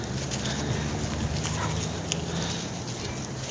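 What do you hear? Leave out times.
Footsteps and goats' hooves clicking on the ground during a walk.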